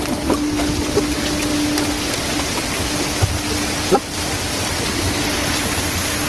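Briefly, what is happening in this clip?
Steady rush of fast-flowing river water churning around the boat and the wooden pilings.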